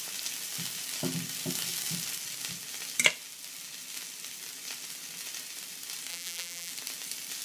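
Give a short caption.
Venison strip steak searing in hot oil in a cast iron skillet: a steady sizzle with a few sharp pops.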